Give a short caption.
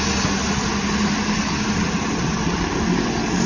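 Steady street traffic noise, heard while riding along a wet road, with a low engine hum.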